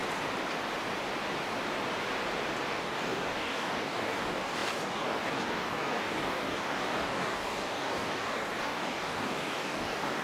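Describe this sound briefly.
Steady wash of ocean surf breaking along a beach.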